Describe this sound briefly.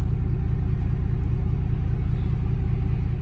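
Truck engine idling close by.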